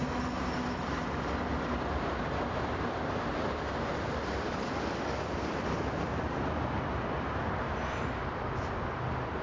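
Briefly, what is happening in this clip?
Norfolk Southern freight train led by GE ES44AC diesel locomotives passing close beneath. The diesel engines drone as they approach.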